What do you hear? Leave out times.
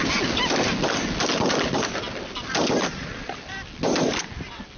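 A flock of barnacle geese calling overhead in a dense chorus of honks.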